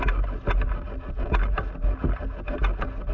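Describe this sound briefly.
Riding in a vehicle: a steady low rumble with frequent knocks and rattles all through.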